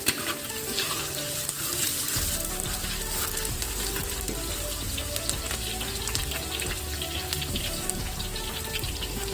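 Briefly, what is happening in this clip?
Sliced shallots, garlic and onion sizzling in hot oil in a metal wok, with a spatula scraping and stirring them in frequent clicks.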